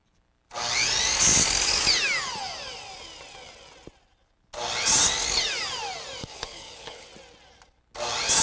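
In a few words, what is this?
miter saw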